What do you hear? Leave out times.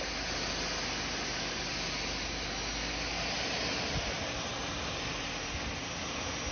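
Ryobi 1900 PSI electric pressure washer rinsing foam off a car: a steady hiss of the spray on the paint over the hum of the pump. It swells louder a few times as the jet sweeps across the body.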